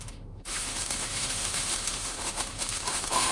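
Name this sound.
plastic bag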